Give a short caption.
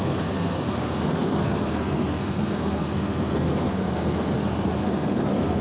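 Aluminum seine skiff's engine running hard and steady under heavy load as the boat pulls against a tow line made fast to a piling, with the propeller wash churning the water. A steady high whine sits over the engine noise.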